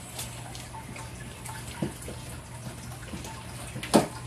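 Five-lined skink crunching a large tree cricket in its jaws: scattered small clicks, with a sharper, louder one about four seconds in, over a steady low hum.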